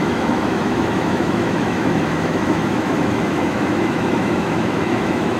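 Large Binns & Berry TB engine lathe running: a steady mechanical rumble of its drive and headstock gearing, with a faint steady whine above it.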